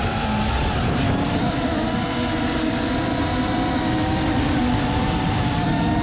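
FPV racing quadcopter's electric motors and propellers whining, several tones shifting in pitch with the throttle, over a steady rush of air.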